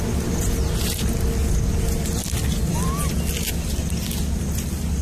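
Outdoor ambience around a troop of rhesus macaques eating watermelon: a steady low rumble with a few short sharp clicks and one brief chirp about three seconds in.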